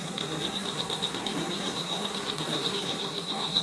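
A small animal's rapid, even clicking call, high-pitched, about seven clicks a second and held steady; a listener on the spot takes it for a frog.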